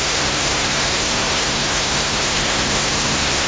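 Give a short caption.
Loud, steady white-noise hiss like TV static.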